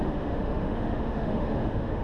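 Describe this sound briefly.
A car ferry's diesel engines running with a steady, unbroken low drone, heard from the vehicle deck.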